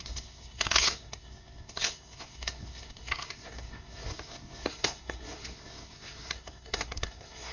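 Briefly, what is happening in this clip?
A sheet of paper being folded and creased by hand: a run of crisp rustles and crinkles.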